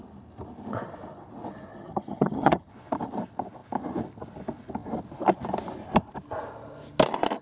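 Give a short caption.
Small metal screws and a tool clicking and rattling against hard plastic dash trim, with scraping and handling noise, as the Torx screws holding the panel under the glove box are undone. There are several sharp clicks.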